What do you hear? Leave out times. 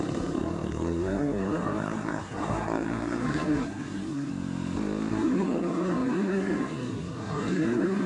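2021 Yamaha YZ250F's 250cc four-stroke single-cylinder engine, freshly past break-in, under hard riding: it revs up and falls back again and again as the rider accelerates, shifts and rolls off the throttle.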